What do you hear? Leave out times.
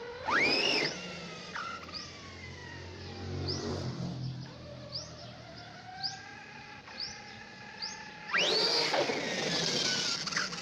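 Redcat Kaiju RC monster truck's brushless electric motor whining, rising and falling in pitch as it speeds up and slows, with several loud rising sweeps. Short, evenly spaced high chirps repeat throughout.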